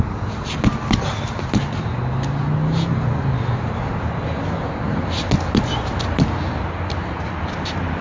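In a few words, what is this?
medicine ball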